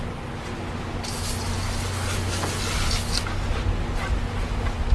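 Hands working soaked peat-based potting mix in a large ceramic pot: wet squishing and stirring, with a hiss that comes on about a second in, drops away a little past the middle and returns near the end.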